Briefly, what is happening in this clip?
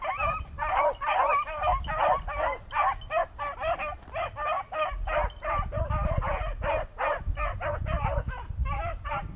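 A pack of beagles baying: many short, overlapping calls in quick succession that run on without a break.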